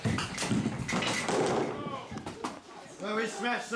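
A rapid series of knocks and thuds over the first three seconds, then a voice about three seconds in.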